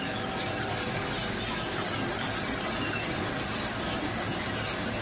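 Coffee roasting machine running while roasting robusta beans: a steady mechanical whir with a flickering hiss.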